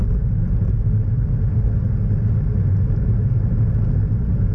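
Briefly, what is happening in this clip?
Steady low rumble of wind buffeting the microphone of a camera on a moving road bike, mixed with the rolling noise of bicycle tyres on tarmac.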